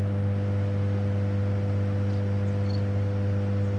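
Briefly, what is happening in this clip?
Steady electrical hum of a hydroelectric power station, a deep constant tone with several evenly spaced higher overtones over a soft rushing background. Faint short high chirps come and go now and then.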